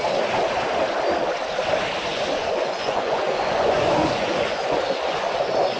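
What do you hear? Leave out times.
Water splashing and sloshing as a herd of African elephants wade and bathe, heard as a steady rushing noise with no calls.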